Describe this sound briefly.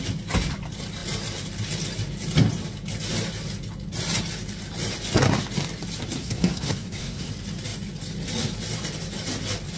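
Groceries being unpacked on a kitchen counter: plastic packaging rustling and crinkling, with scattered knocks and clunks as items are picked up and set down.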